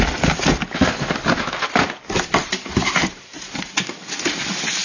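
Cardboard boxes and boxed candy being handled, with short knocks and rustles of card against card. Near the end a box cutter slices along the packing tape of a cardboard carton.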